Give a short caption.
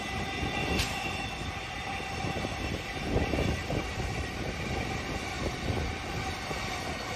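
Alstom X'Trapolis 100 electric suburban train passing close by. Its wheels rumble steadily on the rails under a steady high whine.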